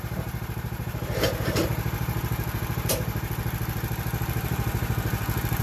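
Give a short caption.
Portable band sawmill's gas engine running steadily at idle, with several sharp wooden knocks as boards are set on edge on the mill bed.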